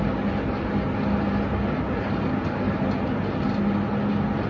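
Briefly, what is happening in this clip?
Panasonic CS-C9PKP split air conditioner indoor unit running: a steady rush of air from its fan, with a low, even hum.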